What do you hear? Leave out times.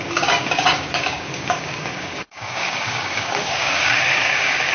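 Chicken pieces in masala sizzling in a steel kadai while a metal spatula scrapes and clicks against the pan in quick strokes. The sound breaks off abruptly several times between short segments.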